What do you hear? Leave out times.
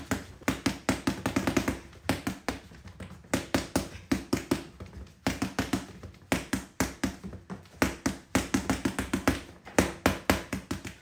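Paint-covered boxing gloves punching a sheet of paper on a wall.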